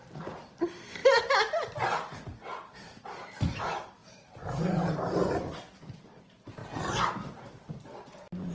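Two dogs play-fighting, a Great Dane and a long-haired brown dog, with irregular bursts of growls and barks. Near the end a steady low drone sets in.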